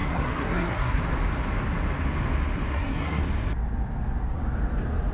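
Wind and road noise inside a car driving at highway speed: a steady low rumble with a hiss over it. The hiss drops away abruptly about four seconds in, leaving mostly the rumble.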